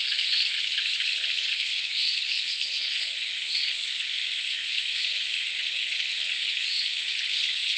Koforidua, Ghana - Suburban Ghana Soundscapes 4: the Pond
A part of field recordings for soundscape ecology research and exhibition.
Rhythms and variations of vocal intensities of species in sound. Hum in sound comes from high tension cables running near the pond.
Recording format: Binaural.
Recording gear: Soundman OKM II into ZOOM F4.
Date: 22.04.2022.
Time: Between 00 and 5 AM.